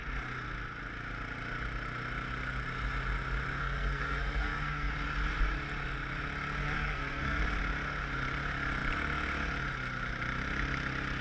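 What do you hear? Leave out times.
Dirt bike engine running and revving up and down as it rides over sand, over a heavy low wind rumble on the bike-mounted microphone.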